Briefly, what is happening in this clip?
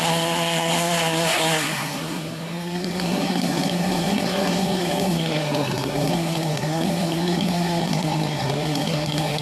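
Husqvarna 395 clone chainsaw, a big two-stroke, running flat out through a log.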